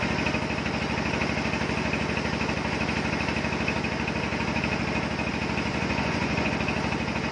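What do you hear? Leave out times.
Band-saw sawmill running steadily as a log of red timber rides through on the carriage: a constant mechanical drone with a steady high whine.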